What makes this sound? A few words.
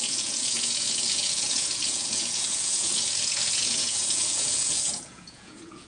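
water tap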